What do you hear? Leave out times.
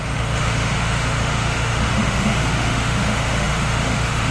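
Pyrotechnic fountains spraying sparks and flame with a loud steady rushing hiss over a low rumble.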